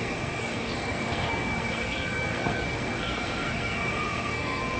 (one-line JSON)
{"title": "蕃薯村, Shueilin Township - Small village", "date": "2015-02-18 08:55:00", "description": "Small village, Pumping motor sound, broadcast message, the sound of birds\nZoom H2n MS +XY", "latitude": "23.54", "longitude": "120.22", "altitude": "6", "timezone": "Asia/Taipei"}